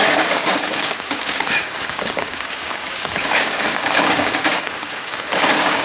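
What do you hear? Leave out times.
Dishes being washed by hand in plastic basins: water splashing and sloshing, with dishes clinking now and then.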